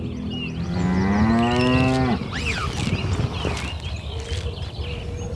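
A cow moos once about a second in: a single call of about a second and a half, rising slightly in pitch. Small birds chirp and sing throughout.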